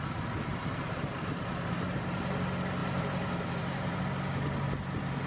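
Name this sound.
car engine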